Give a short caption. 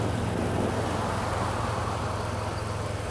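Kawasaki ER-6f parallel-twin motorcycle engine running at road speed under steady wind and road noise.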